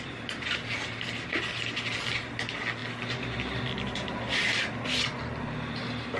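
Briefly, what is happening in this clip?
Small plastic packaging rustling, with scattered light clicks and knocks as a cable is unwrapped and handled on a desk.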